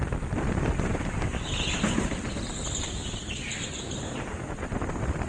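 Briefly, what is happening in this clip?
Go-kart running at speed on an indoor track, heard from an onboard helmet camera as a steady rumble of engine and wind buffeting.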